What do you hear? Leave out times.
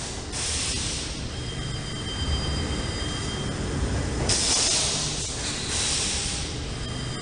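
Yarn-bobbin bagging machine running with a steady low mechanical hum.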